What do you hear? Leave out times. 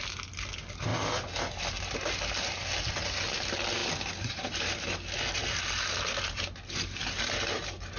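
Tissue paper rustling and crinkling as it is unwrapped from around a small telescope objective lens.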